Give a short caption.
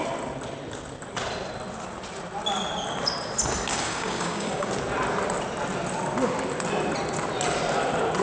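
Celluloid-type table tennis ball clicking sharply off bats and the table in short rallies, a few separate strokes at a time, over the steady hum of many voices in a large hall.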